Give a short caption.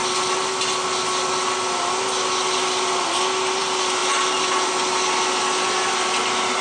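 Crawler-mounted rotary drilling rig running: a steady mechanical whine held over a constant noise.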